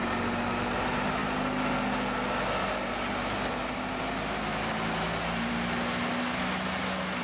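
Diesel engine of an FDNY aerial ladder truck running steadily as the truck pulls out and drives off, its low engine note shifting a little as it moves away.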